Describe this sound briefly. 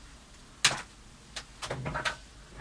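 Sparse light clicks and taps of multimeter probes and leads being handled.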